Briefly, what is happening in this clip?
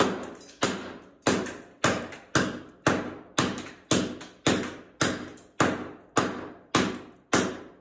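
A hatchet blade striking old VCT floor tiles, knocking them loose from the tile floor underneath.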